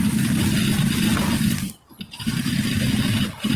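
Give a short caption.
Paint roller on an extension pole working white waterproofing coating: choppy wet squishing and dabbing as it is loaded from the bucket.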